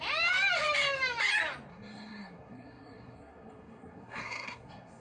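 Parrot calling loudly: high-pitched, wavering cries for about two seconds, then a pause and shorter harsh squawks near the end.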